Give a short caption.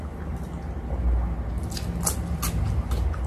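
Close-miked chewing of rice and mutton curry eaten by hand, with wet mouth smacks and scattered sharp clicks, over a low steady hum.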